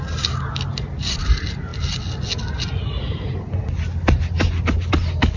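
Gloved hand pressing and patting garden soil around freshly planted green onion bottoms: a run of short gritty crunches and scrapes, over a low steady hum.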